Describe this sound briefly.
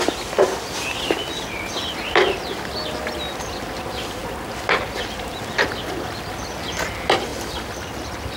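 Outdoor farmyard ambience: small birds chirping, and five sharp knocks spread out at irregular intervals.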